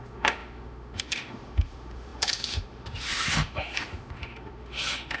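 Handling noises at a workbench. Small plastic servos and parts click and knock onto a cutting mat, and near the middle an EPP foam wing is slid across the mat with a rubbing scrape, the loudest sound.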